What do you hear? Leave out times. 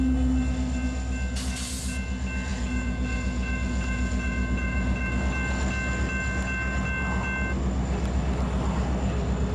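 Empty coal train with BNSF diesel locomotives rolling past: steady rolling noise of the cars.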